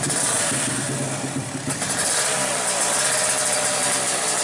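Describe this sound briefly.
Suzuki Satria 125cc two-stroke racing engine being revved repeatedly in place through its racing exhaust, its pitch rising and falling with each blip of the throttle.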